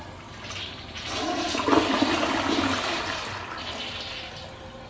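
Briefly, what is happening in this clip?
CLINS toilet flushing.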